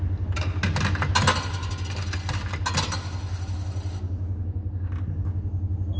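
Coins being fed into the coin acceptor of a biometric payment kiosk, clinking and rattling down through the mechanism for about three seconds, with two louder drops, over a steady low hum.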